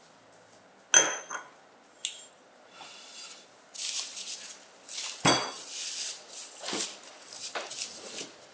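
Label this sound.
dishes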